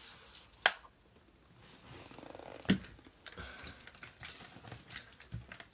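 Close-up handling noise: rustling with two sharp taps, about a second and a half and two and a half seconds in, the first the louder.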